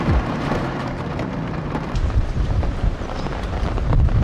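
Heavy rain falling on a motorhome: a dense, steady patter with many sharp individual drop hits.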